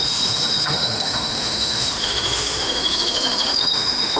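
Crickets chirring: two high, continuous trills overlapping, one stepping slightly in pitch now and then.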